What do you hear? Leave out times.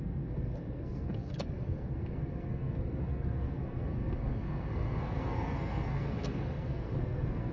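A car driving.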